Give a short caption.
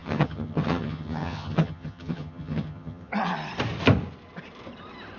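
Padded vinyl seats being shifted around and set down inside a bare metal hull: a run of irregular thunks and knocks.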